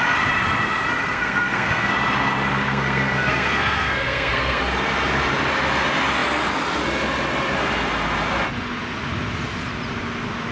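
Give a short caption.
German two-tone emergency siren (Martinshorn) on a fire brigade rescue ambulance, switching evenly back and forth between two pitches.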